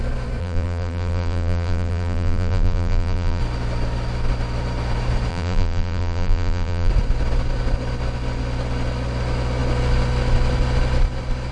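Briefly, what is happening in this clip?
Motorcycle engine running at a steady cruising speed on the highway, with a low rumble of wind and road noise on the microphone.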